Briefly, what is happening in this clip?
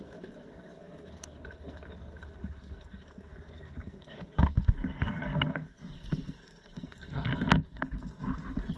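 Pond water splashing and trickling.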